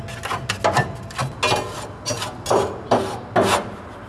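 A hand scraper scraping and knocking caked ash and debris loose from the steel floor of a Yoder YS640 pellet grill's cook chamber: a run of short scraping strokes and knocks, the loudest three between about two and a half and three and a half seconds in.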